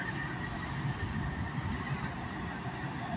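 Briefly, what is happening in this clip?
Steady, uneven low rumble of the bulk carrier Federal Churchill's diesel engine and machinery as the ship moves slowly past close by, with a faint steady tone above it.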